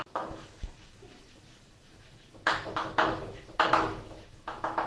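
Chalk writing on a chalkboard: a run of short scratchy strokes that starts about two and a half seconds in, after a brief tap at the start.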